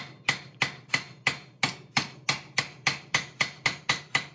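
Blacksmith's hammer striking hot steel bar on a Mousehole anvil in a steady run of light, rapid blows, about three a second, each with a short ring. He is rounding a square taper: knocking the corners off the octagon to bring it back to round.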